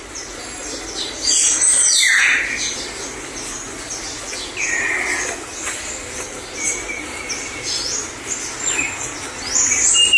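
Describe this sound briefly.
Birds chirping and calling, faint: many short high chirps with a few louder whistled calls.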